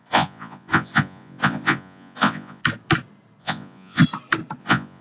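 Typing on a computer keyboard: separate key clicks at an uneven pace, two or three a second.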